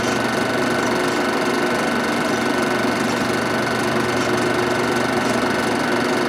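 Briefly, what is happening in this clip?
Film projector running steadily: a constant mechanical whirring with a thin, unchanging high tone, the noise of the projector's motor and film transport.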